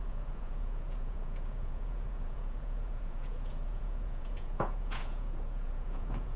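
Light clinks and taps of measuring spoons, spice jars and dishes being handled, with one louder ringing clink about five seconds in, over a steady low hum.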